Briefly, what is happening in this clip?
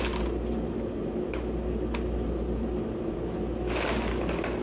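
Brown packing paper and a small cardboard box rustling and crinkling in several short, faint bursts as a cat shifts and paws at the paper inside the box.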